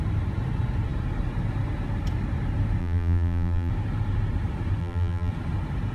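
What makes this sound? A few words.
car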